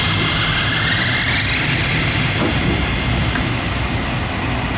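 Semi-truck diesel engine running at low revs while backing a trailer, with a thin whine rising in pitch over the first two seconds.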